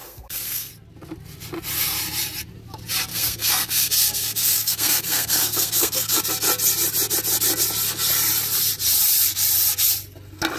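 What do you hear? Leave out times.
Scouring pad scrubbing the inside of an aluminium cooking pot.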